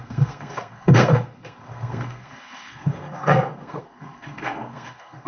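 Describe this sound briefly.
Knocks and rubbing from a large black cylindrical container being handled and turned over.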